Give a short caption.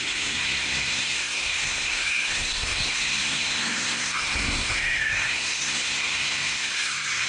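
Handheld electric circular saw starting up and cutting a long straight line through a plywood sheet. It starts abruptly and runs steadily, with a high whine that wavers in pitch as the blade bites into the wood.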